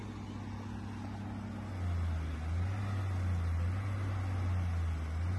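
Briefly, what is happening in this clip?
Diesel engines of pick-and-carry cranes running under load as they hoist a heavy machine.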